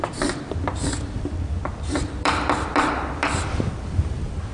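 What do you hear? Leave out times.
Chalk drawing on a blackboard: faint, short scratching strokes and taps at irregular intervals.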